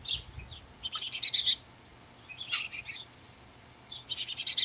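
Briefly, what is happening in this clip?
Black-capped chickadee chicks begging from the nest cavity.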